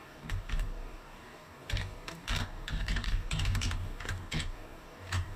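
Typing on a computer keyboard: a couple of keystrokes about half a second in, then a quicker run of keystrokes through the second half.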